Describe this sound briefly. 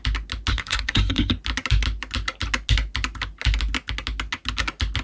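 Typing on an Akko 5075B Plus 75% mechanical keyboard fitted with Akko V3 Cream Yellow linear switches: a fast, continuous clatter of keystrokes with a few short pauses.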